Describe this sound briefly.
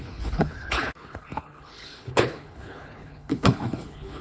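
Handling noises inside an opened lithium battery case: scattered light taps and knocks of a screwdriver and plastic parts.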